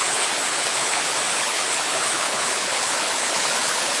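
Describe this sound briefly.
Mountain stream cascading over mossy boulders: a steady, full rush of tumbling white water.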